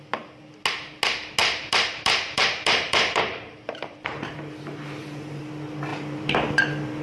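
A hammer striking a nail into a plywood board: about a dozen sharp blows in quick succession, speeding up, then a few lighter taps. A low steady hum sets in about halfway through.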